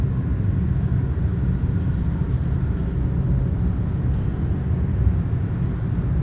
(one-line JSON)
{"title": "cologne, hahnenstrasse, kölnischer kunstverein, foyer", "date": "2008-06-04 12:03:00", "description": "soundmap: köln/ nrw\naufnahme von resonanzen einer klanginstallation von Mark Leckey im foyer des Kölnischen kunstvereins\nproject: social ambiences/ listen to the people - in & outdoor nearfield recordings", "latitude": "50.94", "longitude": "6.94", "altitude": "55", "timezone": "Europe/Berlin"}